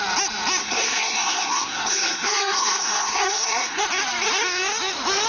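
Radio-controlled off-road cars racing, their small high-revving motors rising and falling in pitch again and again as the throttle is opened and closed, with more than one car heard at once.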